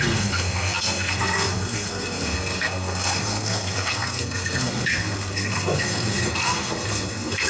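Many metal mandala offering plates being worked at once, rice grains poured and swept across them. A continuous rustle of grains with frequent metallic clinks and ticks, a few of them louder.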